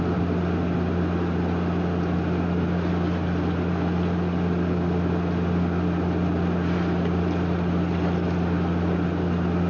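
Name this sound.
machine hum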